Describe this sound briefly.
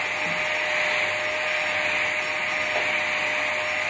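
Canister vacuum cleaner running steadily on carpet, its motor giving a steady whine over a rushing hiss.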